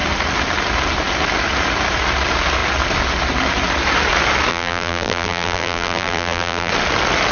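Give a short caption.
Steady rain falling on hard surfaces, with a few sharp drips or knocks scattered through.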